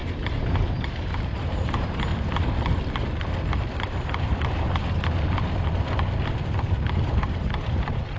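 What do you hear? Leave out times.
A horse's hooves clip-clopping at a trot on wet asphalt as it pulls a buggy just ahead, a steady run of sharp hoof strikes. Wind rumbles on the microphone underneath.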